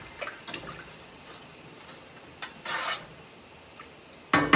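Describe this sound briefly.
Seasoning containers handled and shaken over a stainless steel stock pot of broth, with a spoon stirring and tapping in the pot: scattered small clicks and taps.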